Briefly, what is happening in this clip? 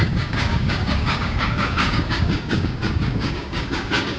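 Durango & Silverton narrow-gauge steam locomotive approaching, with hissing steam.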